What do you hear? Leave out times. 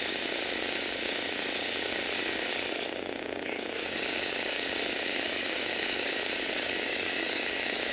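Small electric motors driving the plastic gear train and linear actuators of a Lego Technic 8258 Duty Wrecker's boom, a steady whirring gear noise as the boom is raised and lowered.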